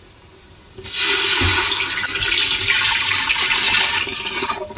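Chicken broth poured in a steady stream from a glass container into the stainless steel inner pot of an Instant Pot, onto a thick butter-and-flour paste. The splashing starts about a second in and stops just before the end.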